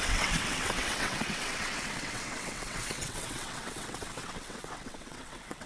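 Skis gliding over packed snow, a steady hiss. Wind buffets the microphone briefly at the start.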